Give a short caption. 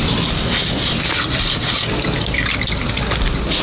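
Raw eel being sliced into pieces on a boti's curved blade: wet squelching of the flesh and skin, with scattered small clicks and scrapes as pieces are pressed against the blade.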